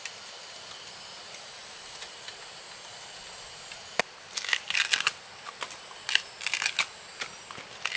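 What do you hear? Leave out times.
Husk sheaths being torn and peeled off young bamboo shoots by hand: a run of crackly tearing and snapping sounds.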